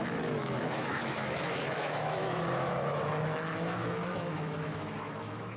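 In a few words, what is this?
race car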